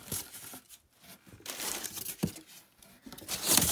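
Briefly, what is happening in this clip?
Crumpled packing paper crinkling and rustling as a hand digs through it in a cardboard box.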